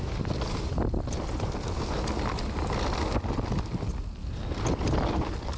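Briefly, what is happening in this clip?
Wind rushing over the camera microphone with the rattle and rumble of a mountain bike riding fast down a bumpy dirt trail.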